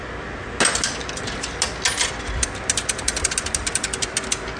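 Payphone being worked and dialed: a run of sharp mechanical clicks, sparse at first and then coming quickly, with a faint steady tone on the line near the end.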